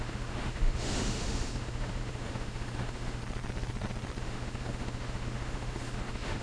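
Steady electrical hum and hiss, with a brief breathy rush about a second in.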